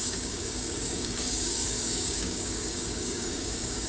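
Pink-noise test signal playing through a Marantz 3800 preamplifier as a steady hiss. A little over a second in, a faint click comes as the 4 kHz treble turnover switch is pressed, and the hiss turns brighter in the top end for about a second before settling back.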